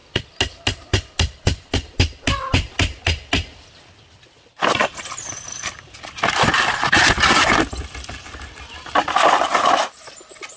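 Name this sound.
knocking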